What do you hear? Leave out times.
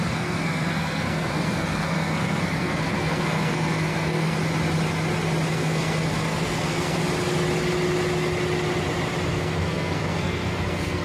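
Loram rail grinder train passing with its diesel engines running, a steady hum under a wide rushing noise.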